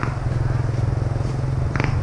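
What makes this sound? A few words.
motorcycle engine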